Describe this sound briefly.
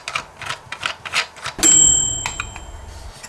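Small plastic clicks of a miniature toy microwave being handled.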